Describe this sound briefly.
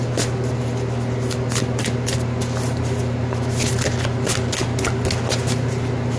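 A deck of oracle cards being shuffled in the hands: irregular runs of quick card snaps and flicks, over a steady low hum.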